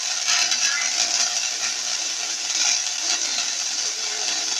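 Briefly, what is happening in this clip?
Tesla coil discharging sparks and streamers from its toroid topload: a continuous harsh, rasping electrical buzz of arcing, swelling louder a few times.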